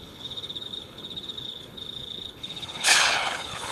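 Crickets chirping steadily; about three seconds in, a lit double happy firecracker gives a sudden loud hissing fizz that dies away over a second or so, sending up smoke rather than going off with a bang.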